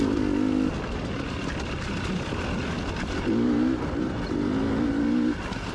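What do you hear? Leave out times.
Dirt bike engine revving up and down as the rider works the throttle on and off, with frequent short cut-offs and pick-ups.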